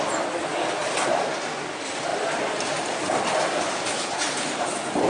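Bowling alley din: a steady rolling rumble from balls on the lanes, sharp clatters of pins and balls every couple of seconds, and people talking.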